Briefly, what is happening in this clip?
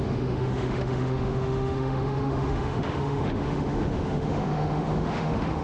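Kawasaki Ninja ZX-10R's inline-four engine running steadily while riding, its pitch drifting only a little, with wind noise on the microphone.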